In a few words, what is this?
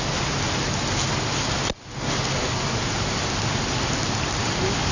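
rain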